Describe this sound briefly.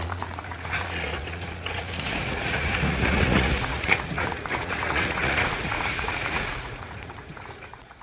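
CAT excavator demolishing a house: its engine running under the cracking and crunching of breaking walls and roof as the structure collapses.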